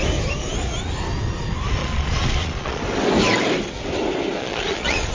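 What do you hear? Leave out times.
Traxxas XRT 8S brushless RC truck driving on asphalt in repeated throttle bursts: its motor and drivetrain whine rises and falls in pitch several times, with tyre noise on the pavement.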